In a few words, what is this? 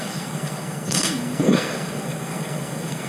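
slingshot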